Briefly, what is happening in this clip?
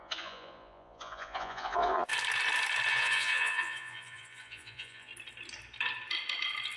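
Glass marbles rolling and clattering down wooden marble-run tracks.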